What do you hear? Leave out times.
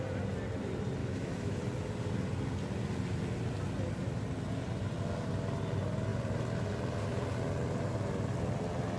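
Small petrol lawn mower engine running steadily while cutting tall grass, its pitch wavering slightly under the changing load.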